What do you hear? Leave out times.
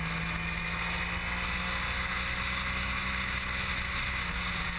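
Motorcycle engine running continuously at speed, heard from a camera mounted on the bike, under heavy wind rush.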